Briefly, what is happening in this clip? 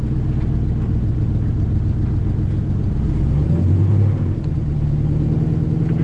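Off-road buggy's engine running under load, its pitch rising and falling with the throttle as the buggy crawls up and over rock, with a couple of sharp knocks from the chassis.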